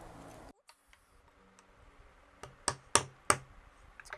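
Wood-carving chisel working a small wooden scoop: a few sharp knocks of steel cutting into wood, several in quick succession about halfway through and two more near the end.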